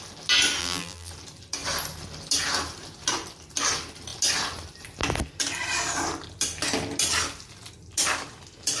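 A spatula scraping and knocking against a kadhai as prawns are stirred through a thick curry masala, in irregular strokes about one or two a second, the sharpest about half a second in.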